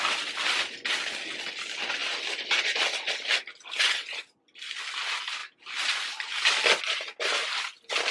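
Aluminium foil crinkling as it is pulled open from around a loaf of bread: a continuous crackle for about four seconds, then shorter separate bursts of crinkling.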